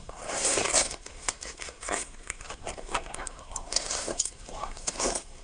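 Close-miked mouth sounds of eating a raw shrimp by hand: wet biting and chewing, with crackles and clicks of the shell being torn, and a longer wet burst about half a second in.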